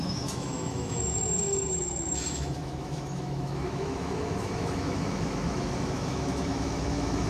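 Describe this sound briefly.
Interior noise of a Solaris Urbino 12 city bus under way: engine, drivetrain and tyre noise whose pitch rises and falls several times as the bus speeds up and slows, with a few short rattles and clicks from the cabin fittings.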